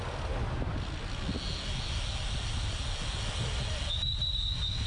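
Bicycle brakes squealing in a thin, high, steady-pitched squeal that starts faintly about one and a half seconds in and turns loud and stop-start in the second half, over a steady rush of wind on the microphone of a moving bike.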